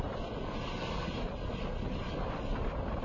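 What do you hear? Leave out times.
Helicopter with a ducted fenestron tail rotor lifting off and flying overhead: steady, loud rotor and turbine engine noise.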